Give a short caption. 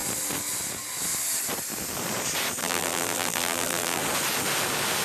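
Steady loud hiss of a CNC sheet-metal cutting machine's head cutting through the steel sheet.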